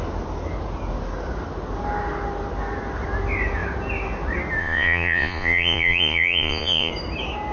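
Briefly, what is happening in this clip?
A songbird sings in woodland.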